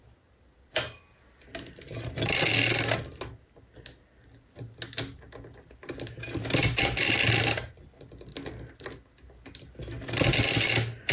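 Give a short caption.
Odhner Model 8 pinwheel calculator: its input levers click into place one after another in small sharp clicks.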